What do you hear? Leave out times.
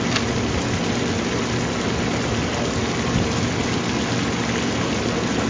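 Distant hydraulic excavator's diesel engine running steadily as it works, a low even drone under a constant hiss.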